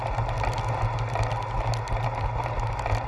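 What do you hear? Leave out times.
Riding noise picked up by a handlebar-mounted action camera on a bicycle on a wet path: a loud, steady low rumble of wind and road vibration, with a steady hum and many small rattling clicks throughout.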